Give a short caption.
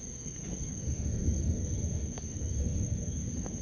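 Insect chorus.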